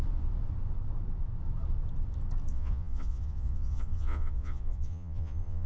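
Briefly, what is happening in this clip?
Low, steady rumble of an express coach heard from inside the cabin, with scattered light rattles and clicks.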